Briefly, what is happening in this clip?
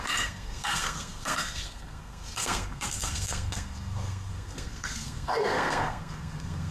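Metal spoons stirring a thick mixture of glue, shaving foam and sprinkles in a stainless-steel bowl and on a plate, with irregular clinks and scrapes of spoon against the dish.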